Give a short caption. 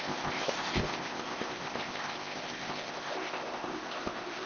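Warm spring water pouring from spouts and splashing steadily into a stone bathing pool.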